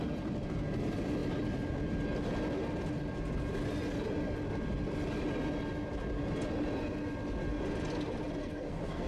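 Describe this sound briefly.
Empty coal cars of a freight train rolling past at speed: a steady rumble of steel wheels on rail with repeated clicking over the rail joints and a faint steady ringing tone.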